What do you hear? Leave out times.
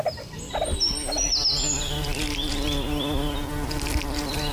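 An insect buzzing steadily with a slightly wavering pitch.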